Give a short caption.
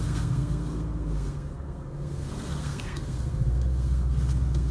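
Car running at low speed, heard from inside the cabin as it pulls into a parking space.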